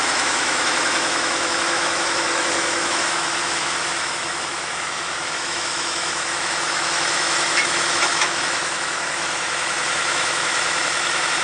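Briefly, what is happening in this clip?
Engine of a cable tool drill rig running steadily.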